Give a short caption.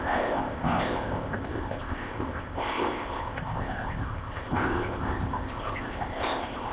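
Water sloshing and splashing as a person wades through a flooded brick-lined mine tunnel, with irregular splashes and knocks throughout.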